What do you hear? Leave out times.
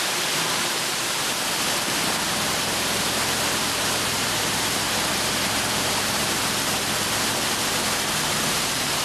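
Christ Varius automatic rollover car wash in its brush wash: a loud, steady rush of water spray and spinning brushes on the car, with a low steady hum underneath.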